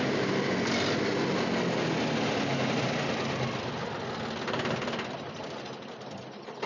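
Mahindra B275 DI tractor's three-cylinder diesel engine running hard, its exhaust silencer just cleared of choking carbon. Over the last few seconds the engine sound gradually fades and dies away near the end.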